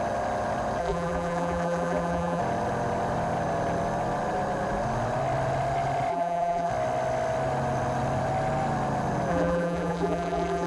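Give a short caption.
WLToys V262 quadcopter's motors and propellers whining loudly, heard from a camera strapped to its frame.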